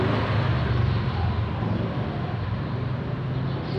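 Road traffic running steadily with a low engine hum, loudest at the start and easing off slightly.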